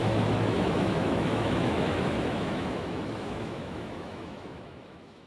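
Steady rushing of waves and wind, fading out over the last few seconds, with a low hum that stops about half a second in.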